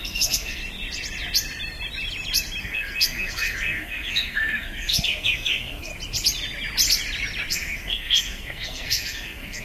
Rural Sound - Birds 3
| - Description - |
Ambient sound of birds singing in a very calm rural area